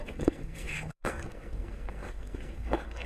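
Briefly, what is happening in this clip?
Close-miked chewing and crunching of crumb-coated fried chicken, a dense, irregular run of crisp crackles from the breading.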